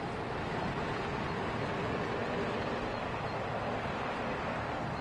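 Boeing 747-400 freighter's four jet engines at takeoff thrust during the takeoff roll, heard from a distance as a steady rushing rumble that swells slightly midway.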